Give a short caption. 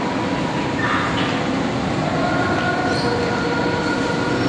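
Steady ambient noise inside a large, nearly empty shopping mall hall: a constant rumble with faint held tones drifting in the background, and no crowd chatter.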